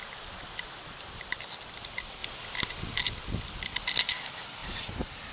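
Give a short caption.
Rustling, clicking handling noise from a handheld camera while walking over rough grass.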